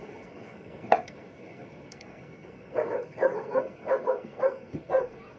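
A dog barking in a rapid run of short barks, about two a second, starting about halfway through. A single sharp click comes a little earlier.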